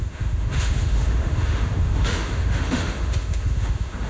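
Tornado-force wind blowing hard against the phone's microphone, a heavy low rumble with rushing gusts surging about one and two seconds in, and a few sharp clicks and clatters of debris.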